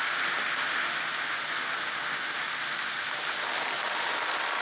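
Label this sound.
rain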